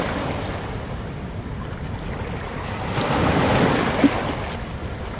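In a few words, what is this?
ocean waves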